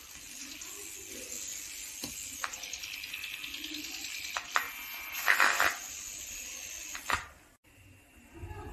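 A small loudspeaker driven by a homemade LM386 amplifier giving a steady hiss, with clicks and crackling pops as the volume pot and audio jack are handled. The hiss cuts off suddenly near the end.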